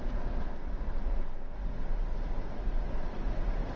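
Motorhome driving slowly: a steady low rumble of engine and road noise.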